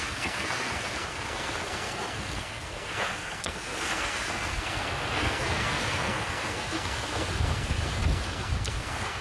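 Water rushing and slapping along the hull of a small sailing yacht under way in a chop, with wind buffeting the microphone. The buffeting grows heavier in the last few seconds, and there are two light clicks, one mid-way and one near the end.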